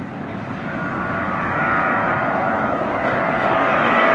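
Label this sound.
jet airliner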